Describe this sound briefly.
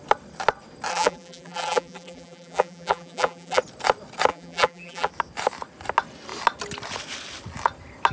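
Kitchen knife slicing small red onions on a plastic cutting board.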